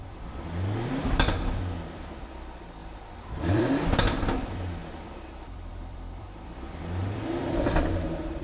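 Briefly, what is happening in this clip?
Jaguar F-Type R's supercharged 5.0-litre V8 heard at the exhaust tips, revved again and again from idle. There are about eight quick rev blips, each rising and falling in pitch.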